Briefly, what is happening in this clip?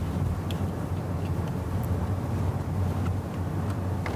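Steady low road and engine noise inside a moving car's cabin.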